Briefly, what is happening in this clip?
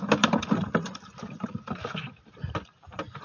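A wire-mesh fish trap being handled over a small boat while fish are emptied from it into a plastic jerrycan: irregular bursts of rattling and sharp knocks, several times over.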